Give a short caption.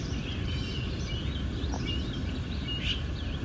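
Small birds chirping: many short, quick calls come one after another over a steady low background rumble.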